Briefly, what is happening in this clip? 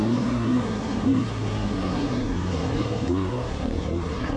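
2018 Beta 500RR single-cylinder four-stroke dirt bike engine running under constantly changing throttle, its pitch rising and falling as it is ridden.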